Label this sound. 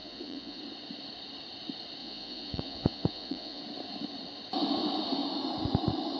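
ambient noise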